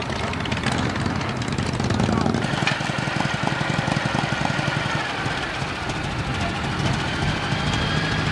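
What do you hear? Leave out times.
Motorcycle engines running, mixed with indistinct voices of people nearby.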